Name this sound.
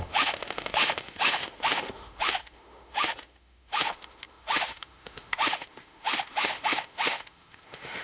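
footsteps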